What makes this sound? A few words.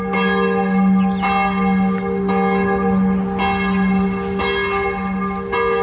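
church bell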